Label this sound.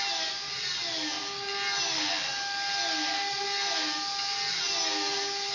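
wood lathe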